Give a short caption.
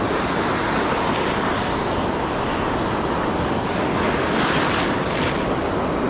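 Ocean surf breaking and washing up the beach, a steady rush of water with wind buffeting the microphone.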